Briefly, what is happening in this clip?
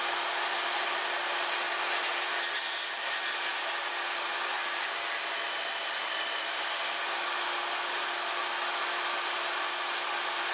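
Vertical bandsaw starting suddenly and cutting a rusty steel piece: a steady hiss of blade on metal over a steady motor hum.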